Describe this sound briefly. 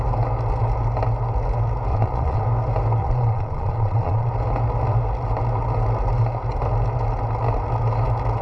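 Steady wind rumble and tyre-and-road vibration from a bicycle riding on a concrete sidewalk, picked up by a camera mounted on the handlebars.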